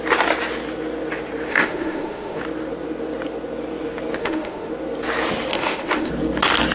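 Mechanical pencils in plastic blister packs handled and set down on a cutting mat: light taps and clicks, with one sharp click about a second in. Near the end, loud crinkling and tearing as the card-and-plastic packaging is pulled open.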